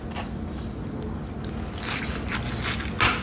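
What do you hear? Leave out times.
Metal slotted spatula scraping along the bottom of a cast-iron skillet while scooping up baked macaroni and cheese.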